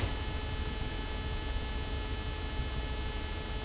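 Steady electrical hum with a faint high-pitched whine, unchanging throughout.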